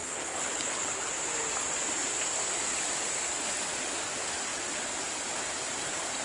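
Muddy floodwater rushing down a small river channel, a steady, even rush.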